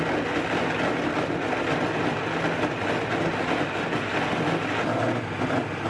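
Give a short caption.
High-speed blender motor running steadily on its Auto-Blend setting, without vacuum, its blades churning a thick batch of young coconut meat, dates and water into a cream.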